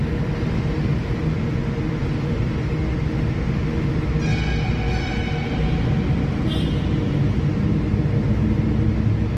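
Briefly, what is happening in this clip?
Steady road and engine rumble of a car driving, heard from inside the cabin.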